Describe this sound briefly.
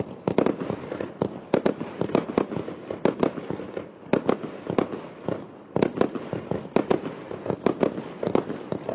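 Klasek C493E Legionář fireworks cake firing.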